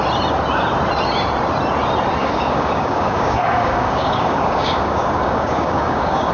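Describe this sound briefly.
Small birds chirping and twittering over steady background noise.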